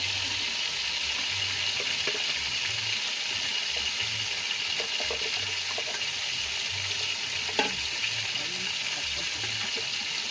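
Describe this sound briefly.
Marinated chicken pieces frying in hot oil in a wide aluminium pot, a steady sizzle.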